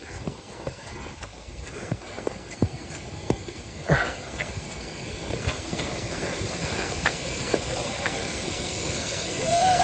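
Crunching of granular spring snow with scattered small knocks, then a steady sliding hiss that grows gradually louder through the second half as a person glissades down the snow chute on his backside toward the microphone.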